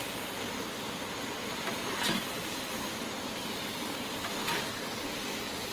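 A metal utensil scraping and clicking against a steel griddle pan and a plate as food is served, with two short sharp clicks about two and four and a half seconds in, over a steady rushing noise.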